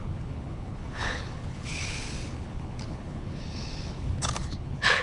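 Smartphone camera shutter sound as a selfie is taken: short clicks about four seconds in, the last one the loudest.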